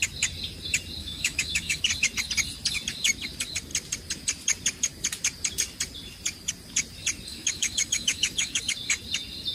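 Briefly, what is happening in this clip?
Nestling bird begging at the nest.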